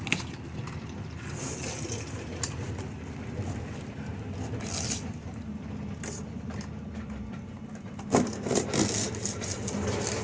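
Rustling and scraping of a rainscreen drainage mat being pressed and fitted by hand against a wall, with a cluster of sharp clicks and knocks about eight seconds in, over a steady low rumble.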